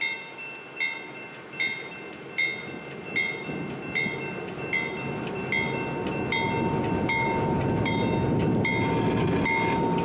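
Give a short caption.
Diesel locomotive's multi-chime air horn blowing for a grade crossing: the tail of one blast.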